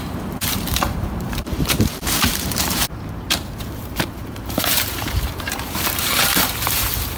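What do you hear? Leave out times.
A spade being driven into leaf-covered soil again and again.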